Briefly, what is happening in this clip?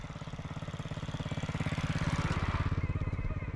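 A small engine passing close by.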